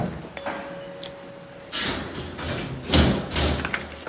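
Metal clunks and clatter as an oily Rolls-Royce Meteor V12 rocker camshaft assembly is set down in the steel wire basket of a parts washer. One loud knock comes at the start and a run of knocks about two to three and a half seconds in.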